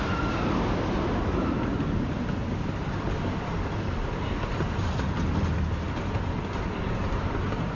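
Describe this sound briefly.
Miniature park train running steadily along its track: a continuous rumble from the wheels and rail with a constant low drone.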